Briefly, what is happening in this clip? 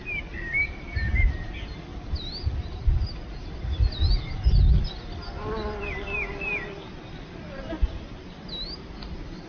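Small birds chirping in short calls.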